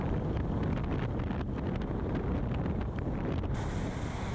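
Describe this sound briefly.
Outboard motor running steadily as an aluminium fishing boat cruises, with wind buffeting the microphone and water rushing along the hull.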